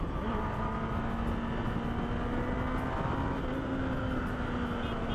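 Kawasaki Ninja ZX-10R's inline-four engine running loud and steady as the bike is ridden, its note stepping slightly higher about three seconds in.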